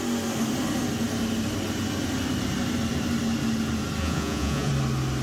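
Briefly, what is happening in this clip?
Swapped 5.3 L Gen IV LS V8 in a 1981 Chevrolet Malibu idling on the dyno after a rev, its low pitch rising and dipping slightly, over a steady hiss of fan noise.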